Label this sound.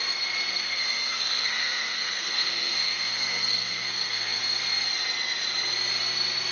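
RC helicopter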